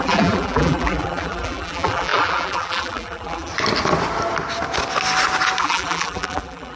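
Handling noise: scattered light clicks, knocks and rustles as a plastic diagnostic scan-tool connector and its cable are picked up from a wooden table among papers, busiest over the last few seconds.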